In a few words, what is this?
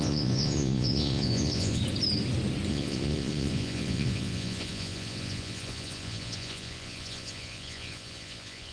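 background music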